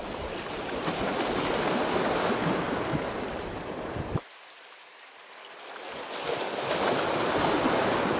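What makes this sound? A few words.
ocean waves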